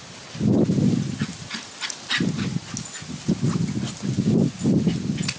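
Uneven thudding and rustling of running footfalls on grass, coming in clusters, as a small terrier and its chaser run about the lawn.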